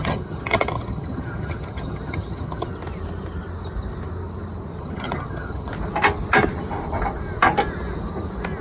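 Ratchet tie-down strap being released and pulled off a beehive: scattered clicks and a few sharp metallic clacks from the buckle, the loudest about six seconds in.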